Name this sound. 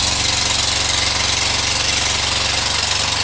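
truck engine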